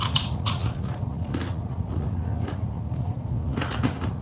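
A person chewing a large hard-shelled dried insect: a few irregular crunches, bunched in the first second and again near the end.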